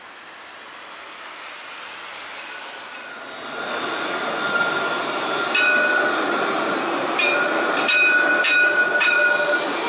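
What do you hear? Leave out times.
Alstom Citadis 302 tram passing close by, its wheels running on the street-embedded rails.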